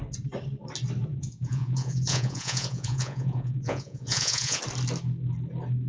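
Trading cards and their packs being handled: a quick, irregular run of clicks and papery rustles, with a couple of longer rustles about two and four seconds in, over a low steady hum.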